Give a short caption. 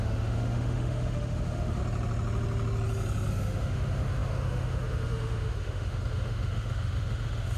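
A John Deere utility tractor's diesel engine running steadily while its front loader handles round hay bales.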